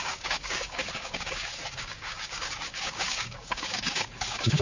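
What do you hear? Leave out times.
Kitchen scouring pad scrubbing the wet slate case of a clock: a steady run of quick back-and-forth rubbing strokes.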